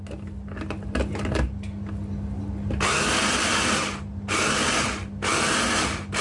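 Olsenmark electric hand blender on its chopper-bowl attachment, run in three short pulses of about a second each from about two and a half seconds in, grinding a wet green masala of chillies, coriander, tomato, onion and yogurt into a paste. Before the pulses there are a few clicks of the bowl being handled.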